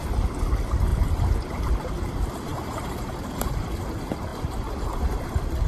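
Small forest stream trickling and gurgling steadily over a low rumble. Two sharp clicks, one right at the start and one about three and a half seconds in.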